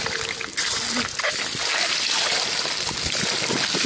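Peeled boiled eggs frying in hot oil in a metal kadai, sizzling steadily. The sizzle jumps sharply louder about three-quarters of a second in as another egg goes into the oil.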